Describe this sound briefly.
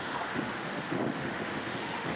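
Steady city street traffic noise from cars on a busy road, with a low shifting rumble.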